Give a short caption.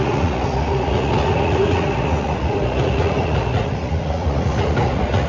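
JR East E531 series electric commuter train pulling out and gathering speed past the platform.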